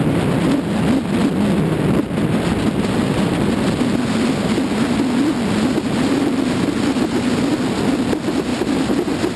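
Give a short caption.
Kymco People S 250 scooter's single-cylinder engine idling.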